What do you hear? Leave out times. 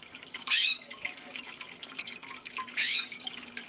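Water trickling and dripping in a ceramic bird fountain.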